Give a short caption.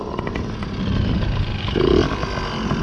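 A small youth motocross bike's engine revving.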